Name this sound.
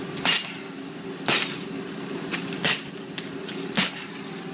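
hammer on glass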